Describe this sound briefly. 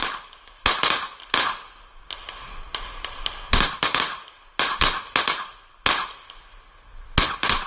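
Pistol fired in rapid strings of shots.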